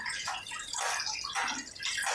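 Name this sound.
knife chopping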